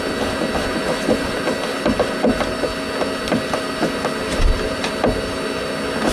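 Hand screwdriver driving a screw and washer down into a strip of wood, giving faint, irregular clicks and creaks as it is turned.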